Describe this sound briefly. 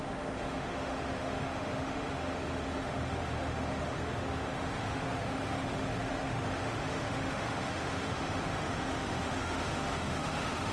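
A semi-truck's diesel engine running with a steady low rumble and hum as the rig pulls a heavy multi-axle trailer slowly past.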